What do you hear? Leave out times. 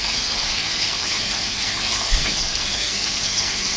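Water spilling from an Aquascape spillway into a garden pond: a steady splashing trickle.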